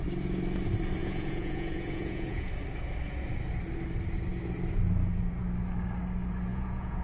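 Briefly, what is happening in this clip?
Road noise inside a moving car's cabin.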